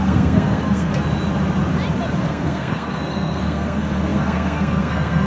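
A steady low mechanical hum, like a running engine, with indistinct voices in the background.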